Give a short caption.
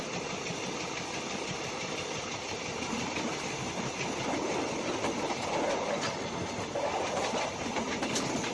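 Steel wheels of a railway wagon rolling along the rails, heard close up from under the wagon beside the wheelset.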